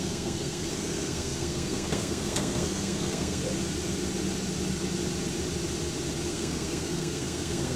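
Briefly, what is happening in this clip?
Inside the upper deck of a moving double-decker bus: the engine and drivetrain hum steadily under road noise.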